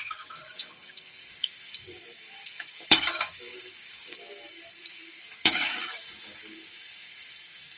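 Oil sizzling steadily around chicken drumstick kebabs deep-frying on a low flame, with small scattered pops. A metal slotted spoon knocks sharply against the pan twice, a little past three seconds in and again near six seconds.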